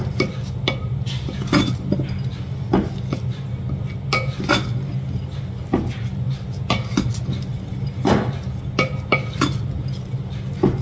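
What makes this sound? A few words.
skillet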